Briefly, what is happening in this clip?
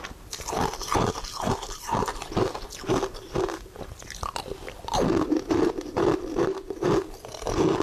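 Frozen coloured ice being bitten and chewed: runs of rapid, crisp crunches with a few short pauses.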